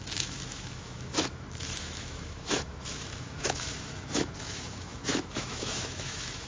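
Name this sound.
slime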